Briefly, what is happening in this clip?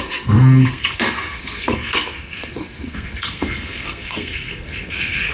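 Metal spoons clicking and scraping against an ice cream tub and a plate, with eating sounds.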